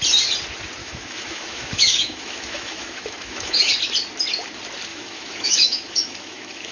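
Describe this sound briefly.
Water splashing and churning from a dense mass of catfish thrashing at the surface of a crowded pond.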